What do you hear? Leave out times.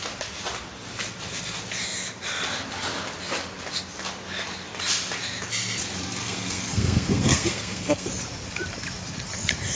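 Handling noise from a phone camera being carried down a building.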